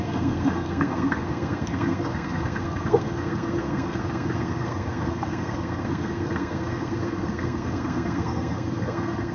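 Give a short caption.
1966 Philco Flex-A-Wash washing machine filling its tub, with water pouring in as a loud, steady hiss.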